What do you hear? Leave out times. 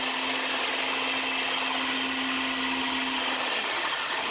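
Electric mixer motor running as its beaters work through thick brownie batter.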